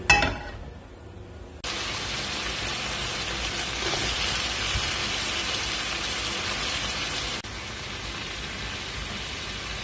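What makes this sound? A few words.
frying food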